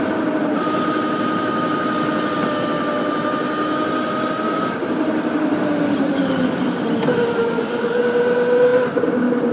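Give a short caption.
Electric go-kart motor whining.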